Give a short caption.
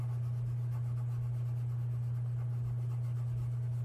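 Steady low electrical hum on one unchanging pitch.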